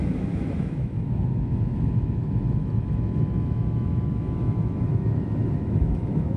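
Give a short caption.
Jet airliner engines running.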